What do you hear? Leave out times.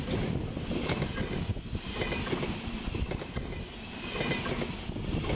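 ICE high-speed train's carriages passing close by, a steady rumble of wheels on rail with scattered sharp clacks as the wheels run over rail joints and points.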